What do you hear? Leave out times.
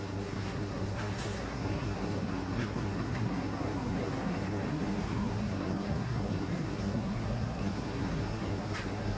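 Steady hum and rumble of welding-shop machinery.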